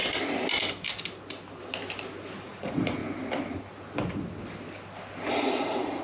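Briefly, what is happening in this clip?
Hand screwdriver driving the fixing screws of a plastic light switch plate into its back box: irregular small clicks, ticks and scrapes of the screwdriver tip and the plastic.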